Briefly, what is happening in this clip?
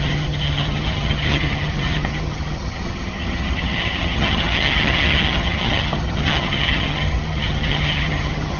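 Jet ski engine running steadily under way, a constant hum with water rushing and spraying and wind buffeting the mounted microphone.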